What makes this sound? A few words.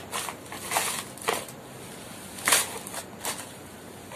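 plastic bag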